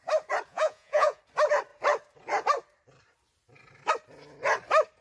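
Sarail hound, a lean tan sighthound, barking repeatedly: about a dozen short, sharp barks, many in quick pairs, with a pause of about a second after the middle.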